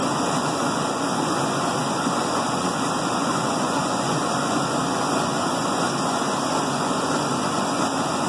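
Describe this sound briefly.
Laser cutter running as it cuts a filigree pattern into a paper invitation: a steady, even rushing noise with no breaks.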